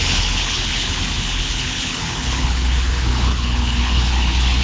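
Red double-decker bus passing close on a wet road: its engine rumble strengthens from about halfway through, over a steady hiss of tyres on the wet tarmac.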